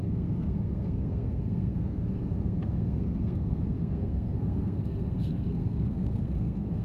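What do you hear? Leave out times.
Steady low-pitched cabin noise of a jet airliner in flight: engine and rushing-air noise heard from inside at a window seat.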